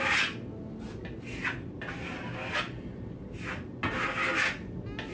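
Steel Venetian plaster trowel scraping over decorative plaster on a board in several separate swipes, the loudest about four and a half seconds in.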